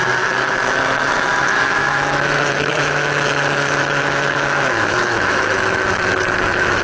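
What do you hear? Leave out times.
Motorcycle engine running while riding, heard from a camera mounted on the bike.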